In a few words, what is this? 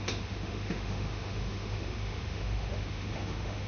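hum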